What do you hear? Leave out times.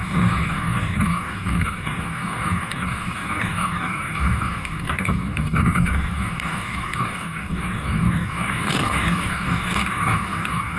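Water rushing and splashing along the hull of an ocean ski as it is paddled through rough swell, with rain and wind on the microphone and scattered small taps.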